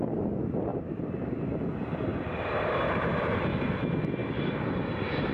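Boeing 777F freighter's twin GE90 turbofan engines on landing approach, passing low overhead: a deep rumble that grows louder, with a high fan whine coming in about halfway through.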